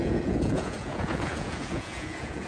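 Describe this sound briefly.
Freight cars of a passing Union Pacific train rolling by close at hand, their steel wheels clacking over the rail joints.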